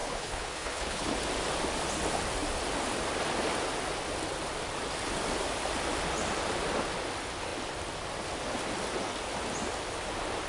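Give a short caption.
Sea surf washing onto a beach.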